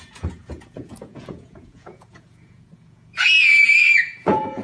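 A shrill, high-pitched scream of about a second, starting a little past halfway, as a hidden person jumps out at someone. About half a second after it ends comes a sharp bang with a brief ringing tail; before the scream there are only scattered faint knocks.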